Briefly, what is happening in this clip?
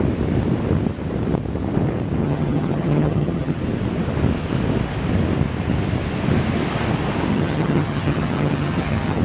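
Small lake waves breaking and washing up a sand beach, with gusty wind rumbling on the microphone.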